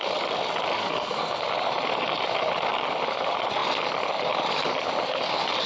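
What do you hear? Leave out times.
Battery-powered Plarail toy train running along plastic track: a steady rattle of the motor and plastic wheels, with frequent sharp clicks as the wheels pass over the track joints.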